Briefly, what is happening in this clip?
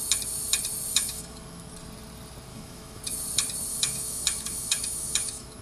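Opened, failing 2.5-inch hard drive doing random sector reads.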